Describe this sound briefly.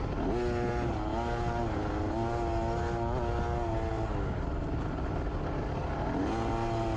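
Youth dirt bike engine revving up and down again and again as the throttle is worked on the trail.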